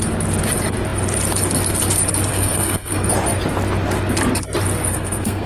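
Scattered faint clicks and small rustles over a steady low hum and high hiss on an open microphone.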